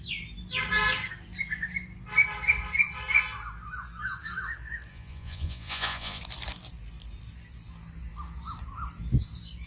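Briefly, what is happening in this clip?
Birds chirping and calling, short scattered calls and rising and falling whistles.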